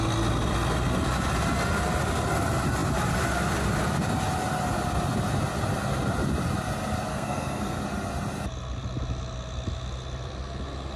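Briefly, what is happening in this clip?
Kubota M6040SU tractor's diesel engine running steadily while pulling a rotary tiller through a wet rice paddy.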